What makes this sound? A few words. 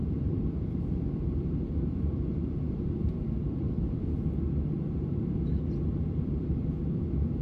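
airliner cabin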